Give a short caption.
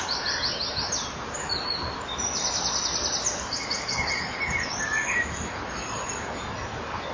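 High-pitched bird calls in two bouts, each a run of short, rapidly pulsing buzzy notes with a few lower chirps, over a steady hiss.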